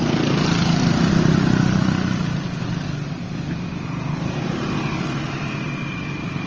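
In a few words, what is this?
road traffic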